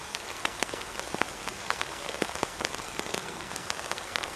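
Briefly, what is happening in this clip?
Steady rain falling: an even hiss dotted with many sharp ticks of individual drops.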